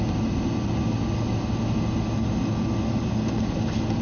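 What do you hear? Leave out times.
Inside the cabin of a Boeing 777-300ER taxiing: a steady low hum of the GE90 engines and cabin air.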